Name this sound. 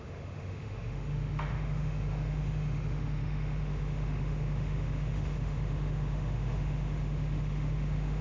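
fire engine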